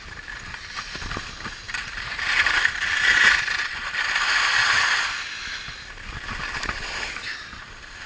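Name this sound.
skis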